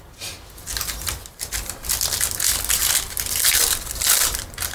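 Trading-card pack wrapper being torn open and crinkled: a run of crackling rustles that start about a second in and grow louder, loudest a little under four seconds in.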